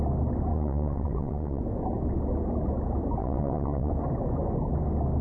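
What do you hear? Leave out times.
Steady, muffled low rumble of underwater ambience picked up by a camera in a waterproof housing, with nothing standing out above it.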